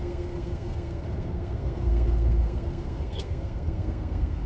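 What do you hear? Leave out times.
Inside a moving truck's cab.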